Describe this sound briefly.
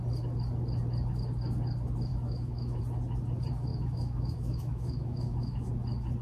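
A cricket chirping faintly.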